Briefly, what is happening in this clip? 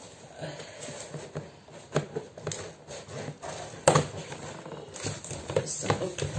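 Cardboard gift carton being cut open with scissors and handled: irregular snips, clicks and knocks with rustling packaging.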